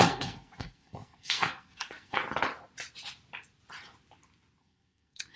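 Pages of a picture book being handled and turned: a run of short paper rustles and flaps, with one more brief rustle near the end.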